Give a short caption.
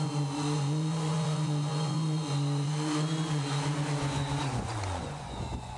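Quadcopter's electric motors and propellers humming steadily, heard from the onboard camera, the pitch wavering as the throttle is adjusted in the hover.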